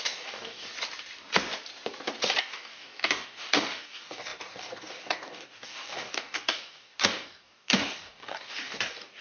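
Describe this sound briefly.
Cardboard shipping box being opened by hand: plastic strapping bands cut, packing tape slit along the seam with a knife, and cardboard flaps pulled open. It comes as an irregular run of sharp snaps, scrapes and crinkles.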